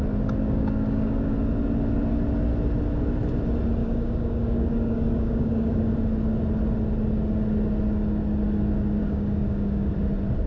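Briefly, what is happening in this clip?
Stage 1-tuned Audi RS3's turbocharged five-cylinder, with an OPF-delete and resonator-delete exhaust, under hard acceleration.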